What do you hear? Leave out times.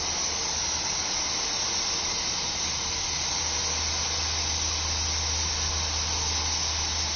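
Cicada chorus: a steady, high-pitched, unbroken buzz.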